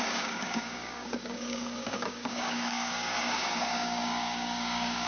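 Electric centrifugal juicer running at a steady motor hum while pieces of pear and apple are pushed down the chute and ground, with irregular crunching knocks for the first couple of seconds, then a smooth steady run.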